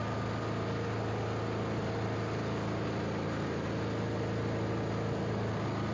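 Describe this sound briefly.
Multi-purpose chopper/shredder machine running continuously while fibrous husks are fed through it: a loud, steady mechanical drone with a constant low hum.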